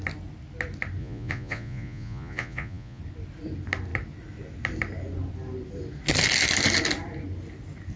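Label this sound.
remote control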